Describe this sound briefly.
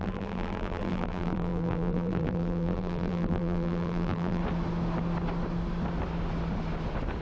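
Onboard sound of a sports car's engine and exhaust under way on a race track.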